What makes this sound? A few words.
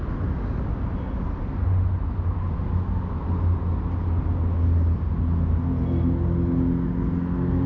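road traffic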